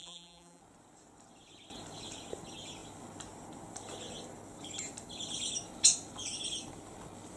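A drowsy lutino budgerigar making soft, short chirps, several of them spread through, with one sharp click in the second half.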